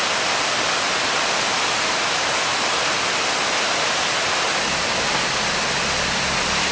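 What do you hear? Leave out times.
A steady, even rushing noise like running water.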